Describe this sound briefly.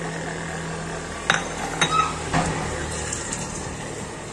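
Onion, garlic and tomato paste frying in a stainless steel pot, stirred with a silicone spatula. There is light sizzling.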